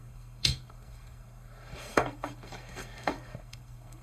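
Small plastic transforming toy figures handled and snapped by hand: one sharp click about two-thirds of a second in, then several softer plastic clicks and handling noise.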